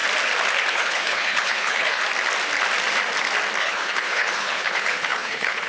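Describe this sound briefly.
Theatre audience applauding steadily: many hands clapping.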